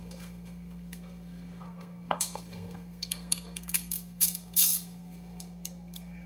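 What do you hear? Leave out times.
Metal tool clicks and clinks as 4 mm Allen keys are fitted and turned on the bolts of a scooter's rear shock mount.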